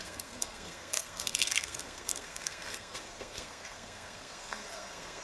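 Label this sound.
rooster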